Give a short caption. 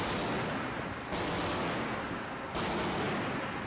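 Mk 38 25 mm chain gun (M242 Bushmaster) on a ship firing automatic bursts, one after another with brief pauses.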